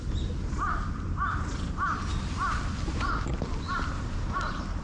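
A crow cawing in a run of about eight calls, roughly one every half second, starting about a second in. A single sharp knock sounds about three and a half seconds in.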